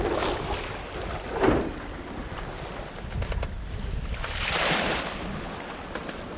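Water rushing and splashing along the hull of a Comfortina 32 sailboat under sail in a choppy sea. Waves slap against the side three times, about half a second in, about one and a half seconds in and about four and a half seconds in, over a steady rumble of wind on the microphone.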